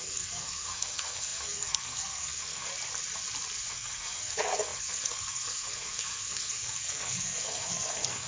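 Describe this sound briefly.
Samosas deep-frying in hot oil in a pan.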